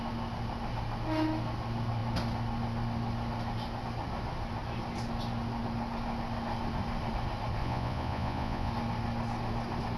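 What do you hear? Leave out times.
Running noise heard from inside a moving Meitetsu Nishio Line electric train car: a steady rumble of wheels and running gear under a constant low hum.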